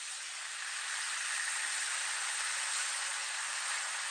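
Milk poured into a hot butter-and-flour roux in a nonstick pan, sizzling with a loud, steady hiss that grows louder over the first second.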